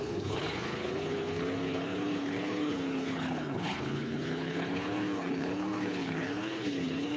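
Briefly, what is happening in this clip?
Rock bouncer buggy's engine revving hard on a steep dirt hill climb.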